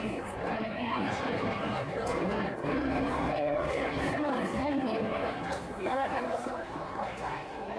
Broadway St., Boulder, CO - Woodbar Speakeasy
This is an upload of the Speakeasy in Boulder Colorado on the Hill